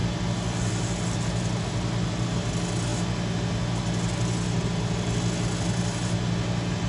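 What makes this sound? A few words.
finishing machine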